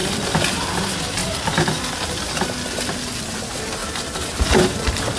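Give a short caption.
Footsteps crunching and crackling over a path of dry fallen leaves in a steady walking rhythm.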